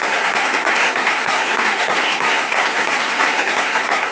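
Audience applauding, with one person's hand claps close to the microphone standing out at about three a second.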